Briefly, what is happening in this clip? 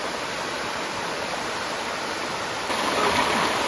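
Small waterfall cascading over rocks into a pool.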